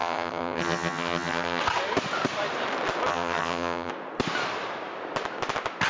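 Category 4 display fireworks bursting overhead: sharp bangs right at the start and about half a second in, then dense crackling with a steady hiss, and another cluster of sharp bangs near the end.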